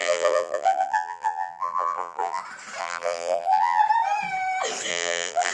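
Two young children laughing and giggling in high-pitched bursts.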